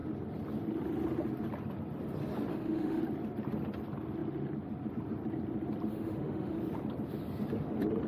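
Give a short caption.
Honda outboard motor running steadily at low speed while the boat creeps along.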